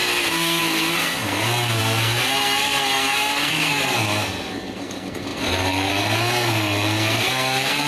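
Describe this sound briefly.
Gas chainsaw running and cutting at the crown of a palm tree, its engine revving up and down again and again as the throttle is worked and the chain bites.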